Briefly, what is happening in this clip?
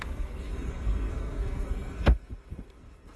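Low rumble of a vehicle driving over rough ground, heard from inside the cab, with several sharp knocks and bumps.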